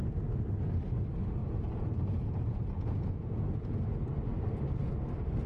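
Steady road and engine rumble inside a moving car's cabin, with no speech. The sound cuts out for an instant near the end.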